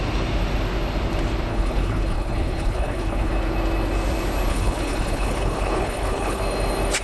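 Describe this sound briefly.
V/Line N class diesel-electric locomotive, with an EMD 12-645 two-stroke V12, running as it hauls a passenger train in, along with the rumble of the train on the rails.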